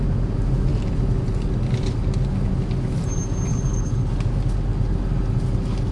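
Steady low rumble of a car engine idling, with a brief thin high whistle about halfway through.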